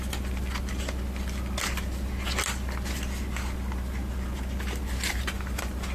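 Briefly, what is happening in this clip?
White paperboard packaging insert being handled and pried open by hand.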